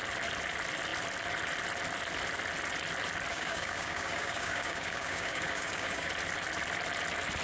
A close-up sound of tomato sauce bubbling aggressively.
soup, boiling